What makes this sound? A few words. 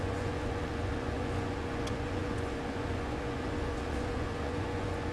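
hum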